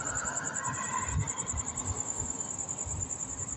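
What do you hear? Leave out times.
Socket wrench on a long extension tightening the camshaft bearing-cap bolts of a Toyota 2TR-FE cylinder head: faint tool clicks and a few low knocks.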